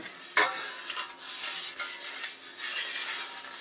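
Lawnmower recoil starter pulley turned by hand in its housing, winding up the recoil spring: a steady scraping rub with small ticks, a sharp click at the start and another about half a second in.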